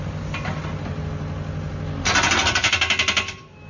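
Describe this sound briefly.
Takeuchi compact track loader's engine running steadily while its hydraulic breaker attachment strikes rock. A few single knocks come first.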